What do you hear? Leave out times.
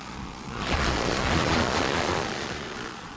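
Sea waves washing in and drawing back.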